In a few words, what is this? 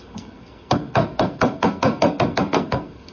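chisel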